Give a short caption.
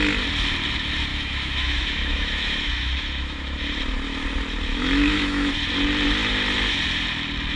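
A vehicle engine running with its pitch rising and falling, over a heavy low rumble and rattling.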